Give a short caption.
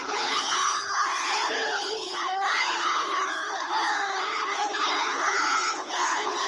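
Many young children reading their lessons aloud from primers all at once, a loud, continuous jumble of overlapping high voices with no pause.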